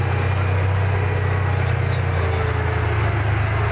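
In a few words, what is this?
tracked vehicle engine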